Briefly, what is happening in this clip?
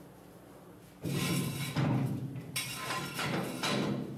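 Workshop handling noises: irregular knocks, thuds and scrapes as a painted steel VW Karmann Ghia floor pan is lowered to the floor and moved about.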